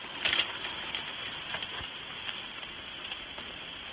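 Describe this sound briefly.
Bamboo stems creaking and cracking as a person climbs a bamboo clump: a few short sharp clicks over a steady hiss.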